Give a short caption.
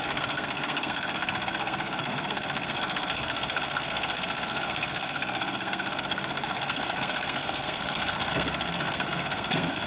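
JCB backhoe loader's diesel engine running steadily under load while the backhoe digs gravel.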